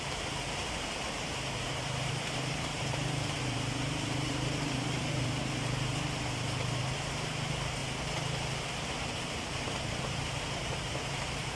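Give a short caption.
Steady rain falling on and around a corrugated metal roof, an even hiss throughout, with a low hum that comes and goes underneath.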